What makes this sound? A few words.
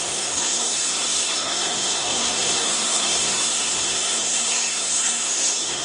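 table saw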